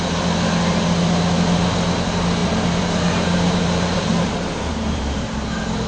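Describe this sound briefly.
Steady low mechanical hum of a running motor.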